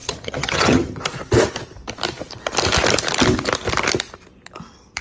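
Plastic packaging crinkling and rustling as products are handled inside a bag, an irregular run of crackles for about four seconds that then trails off, with a single sharp click near the end.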